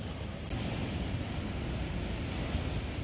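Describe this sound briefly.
Heavy surf crashing and churning against rocks below a seawall, with wind buffeting the microphone.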